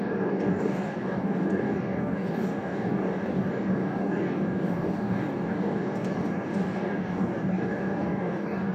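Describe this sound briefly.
Steady rolling rumble and hum heard from inside a moving electric commuter railcar.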